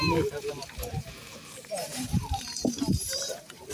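Several people talking at once, a voice loudest at the start, then quieter scattered chatter with a few short clicks.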